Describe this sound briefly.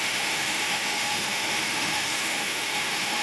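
Large band sawmill running and cutting timber: a loud, steady whine and hiss of the blade through wood.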